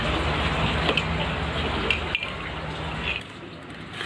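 Light metallic clinks and knocks from a telescopic aluminium trolley handle being handled, over a steady background noise with a low hum that drops away about three and a half seconds in.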